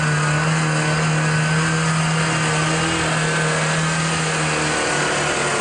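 UAZ-469 off-roader's engine held at high revs under load as it climbs a steep muddy slope. The pitch stays steady, with a brief dip about five seconds in.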